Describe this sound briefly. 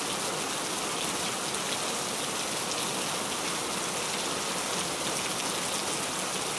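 Steady, quiet rain falling: an even hiss with scattered small drop ticks.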